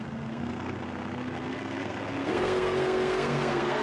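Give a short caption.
Car engine running and accelerating, its pitch climbing in steps.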